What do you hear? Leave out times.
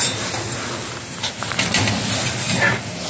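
Handling noises from wires and small tools being moved about on the dehydrator's open sheet-metal base.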